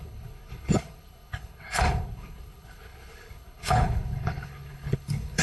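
Kitchen knife chopping potatoes against a cutting board: a few separate knocks, the two loudest about two seconds apart, then a quick run of several strikes near the end.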